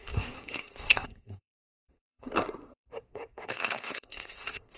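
Paper and cardboard packaging crinkling and crackling in short rustles, stopping briefly about one and a half seconds in, then a quicker run of crackles and rustles.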